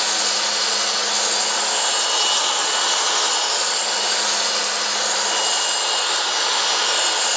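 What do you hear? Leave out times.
Skil 3 by 18 inch belt sander with an 80-grit belt running steadily, sanding a scarf bevel into the ends of 4 mm okoume plywood strips. A thin high whine rides over the grinding, and the sound rises and falls slightly as the sander is worked back and forth across the wood.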